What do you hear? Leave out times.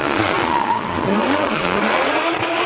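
Car doing burnouts and donuts: the engine revs rise and fall over and over while the spinning tyres squeal without a break.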